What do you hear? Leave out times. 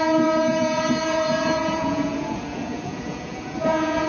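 Eastern Railway electric local train (EMU) sounding its horn in one long, steady blast as it passes, over the rumble of its wheels on the rails.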